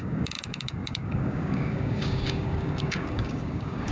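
Fishing reel clicking in a quick run of bursts during the first second as the line is tightened after the cast. After that only a few scattered clicks sound over a steady low background rumble.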